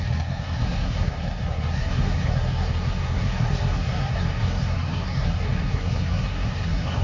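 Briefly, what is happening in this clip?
Mahindra 575 tractor's diesel engine running steadily as it hauls a loaded mud trolley.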